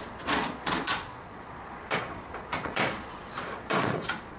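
A screwdriver working screws out of a flat-screen TV's bare metal chassis: a string of sharp, irregular metallic clicks and clacks, roughly one a second.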